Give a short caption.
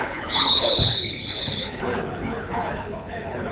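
Basketball shoes squeaking on a hardwood gym floor, several short high squeals, and a basketball bouncing, with voices echoing in a large hall.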